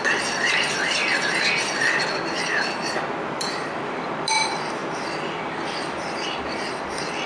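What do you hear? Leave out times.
Metal spoon stirring and scraping through thick, set pectin glazing jelly in a ceramic bowl, with small squeaks of the spoon on the bowl and a few sharp clinks.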